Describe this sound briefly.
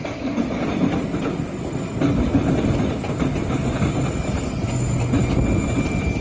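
Diesel locomotives rumbling as they move through a rail yard, with wind on the microphone.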